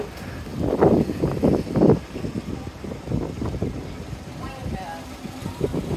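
Indistinct voices in the distance over steady outdoor street noise, louder for a second or so near the start.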